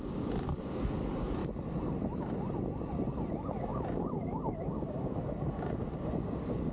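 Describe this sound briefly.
Motorcycle riding on a road.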